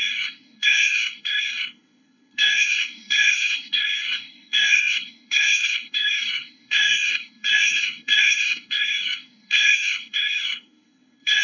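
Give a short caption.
An eagle calling.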